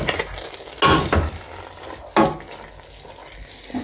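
Pasta being stirred through tomato sauce in a pot over a low flame: four short knocks and scrapes of the utensil against the pot, the loudest about a second in, over a faint sizzle.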